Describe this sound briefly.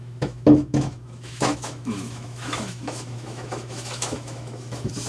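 A thin luan plywood template knocking and scraping against the hull and the compartment walls as it is worked into place by hand.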